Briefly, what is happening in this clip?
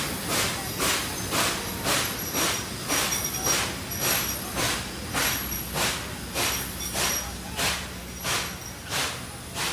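Nickel Plate Road 765, a 2-8-4 Berkshire steam locomotive, passing close at speed with a quick, steady beat of exhaust chuffs and hissing steam.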